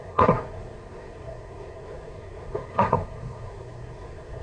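Two sharp computer mouse clicks about two and a half seconds apart, the second one doubled, over a faint steady electrical hum.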